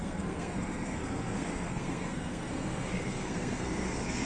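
Steady engine and road noise of a moving vehicle: an even rumble with a low hum that holds unchanged throughout.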